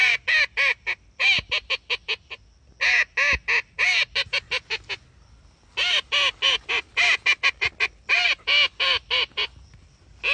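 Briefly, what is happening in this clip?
Reyoka duck call blown to imitate a female Eurasian teal.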